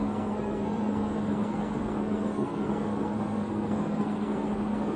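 Steady room noise: a constant low hum over an even hiss, with no change in pitch or level.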